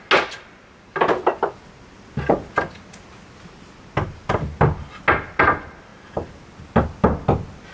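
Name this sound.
woodworking tool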